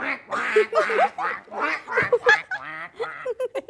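Girls' voices in rapid, short pitched syllables, jumping up and down in pitch.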